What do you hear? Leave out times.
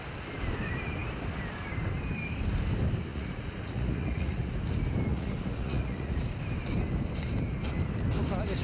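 Wind buffeting an unshielded headcam microphone, with the crunch of footsteps on shingle.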